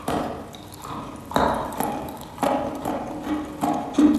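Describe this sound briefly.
Chalk being bitten and chewed close to the microphone.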